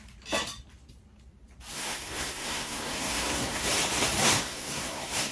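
Rustling and handling noises with a few light knocks, as items are picked up and moved about on a table. A brief hush about half a second in.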